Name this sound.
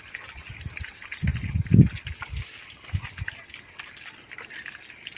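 hand mixing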